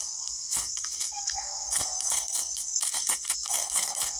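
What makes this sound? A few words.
ferro rod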